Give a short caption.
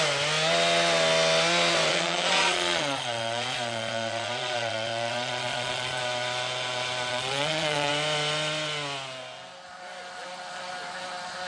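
Two-stroke chainsaw cutting into a block of wood for carving, its engine pitch repeatedly dropping as the chain bites and rising again as it frees.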